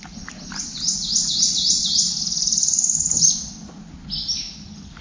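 A songbird singing: several quick, high downslurred notes running into a fast trill, then one short note about a second later.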